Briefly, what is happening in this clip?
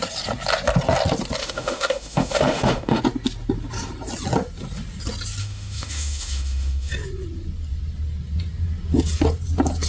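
Hand-handling noises of crafting: scattered light taps, rustles and scrapes as satin ribbon is pulled from its spool and laid across a cardboard box.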